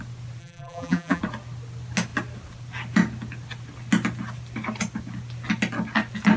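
Irregular light clicks and taps, busier in the second half, of a utensil knocking against a small clear cup as sticky slime is stirred with borax activator.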